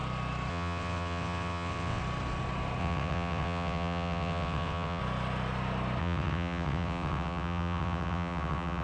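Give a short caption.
Harbor Freight Predator 9000 generator's gasoline engine running steadily at constant speed, with a faint steady whine above the engine note.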